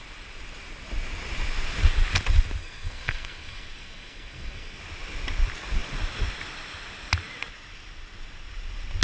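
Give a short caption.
Rushing whitewater of a steep creek around a kayak running rapids, with several sudden loud splashes breaking in.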